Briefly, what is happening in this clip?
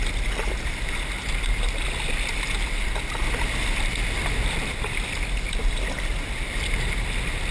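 Kayak paddling: water lapping and splashing against the hull and the paddle blade as it dips, a steady wash of water noise with small scattered splashes and ticks.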